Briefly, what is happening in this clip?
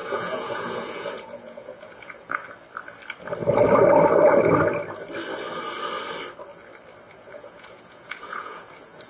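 A scuba diver breathing through a regulator underwater. Rushes of exhaled bubbles alternate with the hiss of each inhalation, over several breaths.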